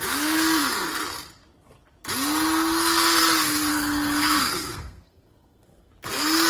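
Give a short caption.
Sinbo stick (immersion) blender pureeing chopped tomatoes in a steel pot. Two short pulses, each spinning up and down.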